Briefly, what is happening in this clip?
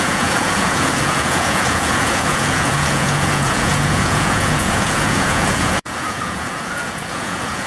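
Heavy rain pouring steadily.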